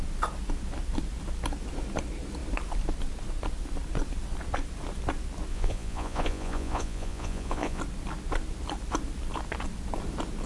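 Close-miked chewing of a turkey sausage, egg and cheese bagel sandwich: many small irregular mouth clicks from biting and chewing.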